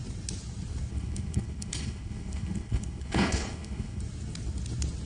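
Wood fire crackling in a fireplace: a steady low rumble of flames with scattered sharp pops, the loudest a crack about three seconds in.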